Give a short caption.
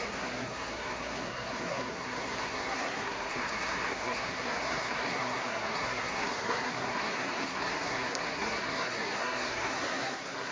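Cub Cadet 1250 garden tractor's engine running steadily as the tractor drives across grass.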